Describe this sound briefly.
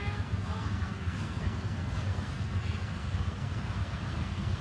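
CSX freight train of tank cars rolling past at close range: a steady noise of steel wheels running on the rails.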